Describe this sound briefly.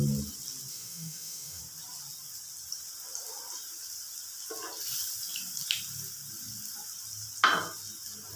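Flour-coated chicken pieces frying in hot oil in a frying pan, a steady high sizzle.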